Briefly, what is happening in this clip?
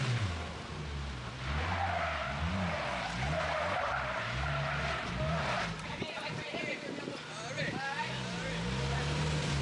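Polaris Slingshot three-wheeler revving hard as it spins its rear tyre through a turn, the engine pitch rising and falling again and again.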